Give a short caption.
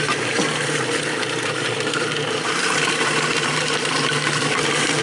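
Food processor motor running steadily at speed, its blade churning whole rotten eggs, shells included, into liquid.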